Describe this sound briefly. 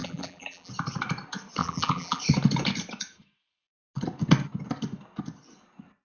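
Computer keyboard typing picked up by an open voice-chat microphone.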